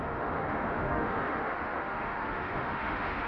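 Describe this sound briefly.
Water rushing and an inflatable tube sliding down an enclosed water slide, heard from a camera on the rider as a steady, loud rush.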